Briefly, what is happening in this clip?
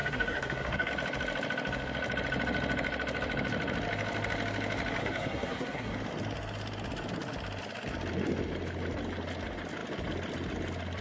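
Kubota hand tractor's single-cylinder diesel engine running steadily under load, with a fast knocking beat, as its steel cage wheels churn through a flooded rice paddy.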